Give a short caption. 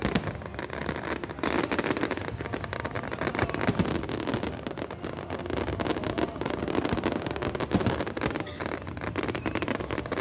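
Large fireworks display: aerial shells bursting one after another, the bangs and crackles coming so close together that they almost run into one another.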